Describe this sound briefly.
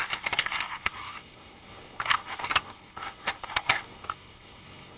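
Scattered light clicks and clatter in short clusters, from small hand tools being picked up and handled on a work mat.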